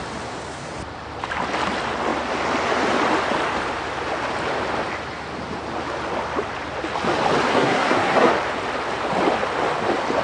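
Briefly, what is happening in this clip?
Small lake waves washing onto a sandy beach.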